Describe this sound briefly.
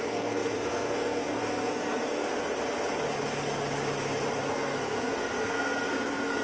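Motorcycle engine running at highway speed under a steady rush of wind and road noise; the engine's pitch climbs slowly a few times as the bike picks up speed.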